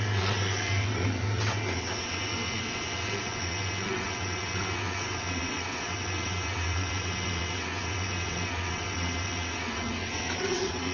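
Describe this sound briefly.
Electric hair trimmer buzzing steadily while cutting a tapeline at the back and side of a skin taper.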